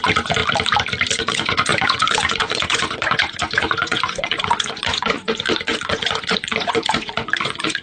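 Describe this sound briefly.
Wooden chopsticks whisking raw eggs in a stainless steel bowl: fast, continuous clicking of the sticks against the metal with wet slapping of the beaten egg.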